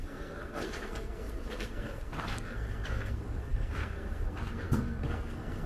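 Slow footsteps scuffing and crunching on a gritty, debris-strewn concrete floor, a few soft steps spaced about a second or more apart over a low steady rumble.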